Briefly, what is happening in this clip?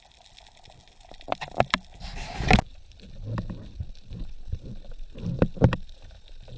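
Underwater sound of water moving around the camera.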